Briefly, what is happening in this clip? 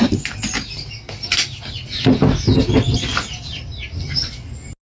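Scattered knocks and clatters as a glass-sided tray is carried and set down, with short bird chirps among them.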